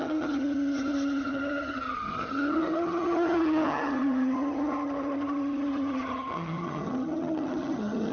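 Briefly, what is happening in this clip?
A car doing donuts.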